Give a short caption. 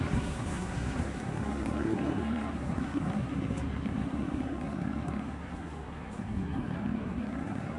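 Airbus A321neo's Pratt & Whitney PW1100G geared turbofan engines running at high power as the jet rolls away down the runway: a steady jet roar that slowly fades.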